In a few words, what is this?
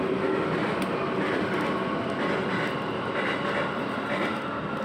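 vehicle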